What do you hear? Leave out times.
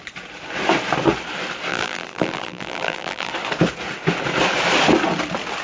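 Tissue paper rustling and crinkling as it is handled and pulled back inside a cardboard box, with many sharp crackles and a few knocks from the cardboard.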